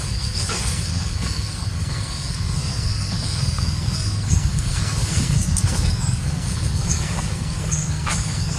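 Outdoor ambience of insects trilling steadily at a high pitch, with short higher chirps, over a steady low rumble.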